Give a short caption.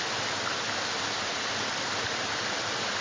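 Small waterfall splashing down over rocks: a steady, unbroken rush of falling water with a strong hissing top.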